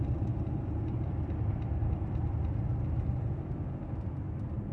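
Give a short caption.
A car driving along the highway, heard from inside: a steady low rumble of road and engine noise that swells and eases a little.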